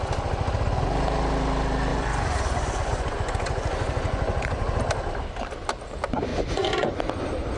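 Honda Lead 125 scooter's single-cylinder four-stroke engine running at low speed with a steady pulse, picking up briefly under a little throttle about a second in. Scattered clicks and scrapes come in the last few seconds.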